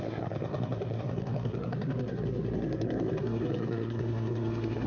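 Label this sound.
engine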